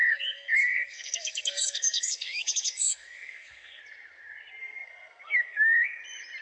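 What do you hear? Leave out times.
A songbird singing.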